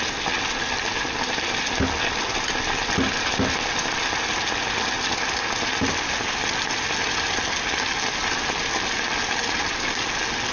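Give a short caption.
A little water heating under cut asparagus pieces in a stainless steel pan and coming to a simmer.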